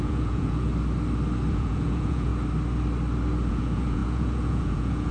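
Steady machine drone with a low hum and a constant tone, unchanging in level.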